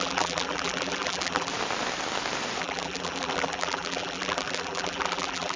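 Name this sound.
rain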